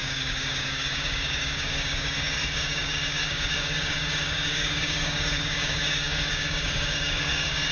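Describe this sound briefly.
Quad bike (ATV) engine running steadily as it rides along a road.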